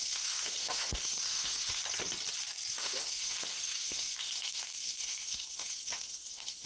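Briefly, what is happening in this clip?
Garlic cloves sizzling in hot oil in a wok, frying to flavour the oil. The spatula stirs them, with a few sharp taps against the pan.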